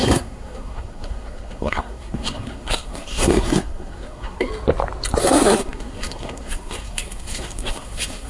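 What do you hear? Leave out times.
Close-up eating sounds: biting and chewing a crispy fried pancake, wet mouth noises throughout.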